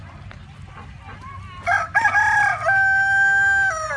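A rooster crowing once, starting about two seconds in: one long call held on a steady pitch that falls away at the end.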